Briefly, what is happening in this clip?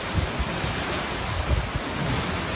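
Ocean surf breaking against volcanic lava cliffs and surging into a sea cave: a steady rush of churning water.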